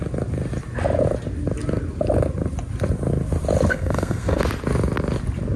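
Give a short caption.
Domestic tabby cat purring close to the microphone while being petted, a steady fast low rumble.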